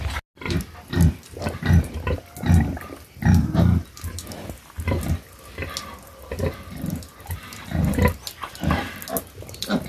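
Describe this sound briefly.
Pigs snuffling and grunting on a concrete sty floor, with many small clicks, over a steady low hum.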